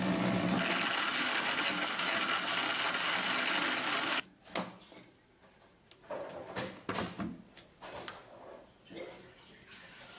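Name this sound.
blender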